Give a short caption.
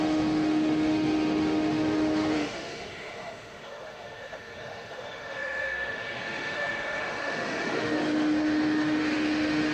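JASDF F-4EJ Kai Phantom II's twin J79 turbojets running at low power on the ground, a steady high-pitched turbine whine over a jet rush.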